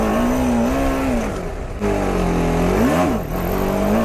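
TVS Apache RR 310 single-cylinder engine revving hard through a wheelie. The revs are held high, sag briefly, then rise in a quick blip about three seconds in and are held high again.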